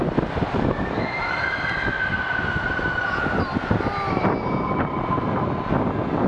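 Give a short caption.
Loud, steady din of an indoor amusement centre: ride and arcade machine noise.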